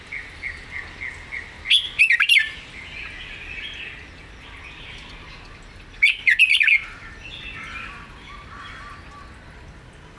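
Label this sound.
bulbul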